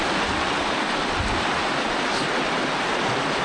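River water rushing steadily down a natural rock slide, loud and close. A couple of brief low rumbles come through, about one and a half seconds in and again near the end.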